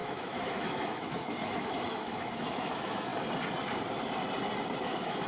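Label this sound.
freight train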